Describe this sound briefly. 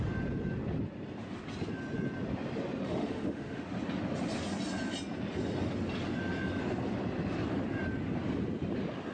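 Double-stack intermodal container well cars rolling steadily past close by, their steel wheels running and clicking on the rails, with wind rumbling on the microphone.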